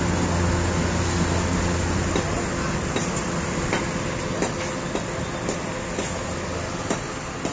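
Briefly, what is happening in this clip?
Power Air FQD30-4 12-inch industrial exhaust fan running.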